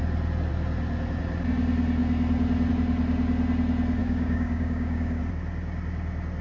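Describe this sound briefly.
Narrowboat engine running steadily while the boat is under way.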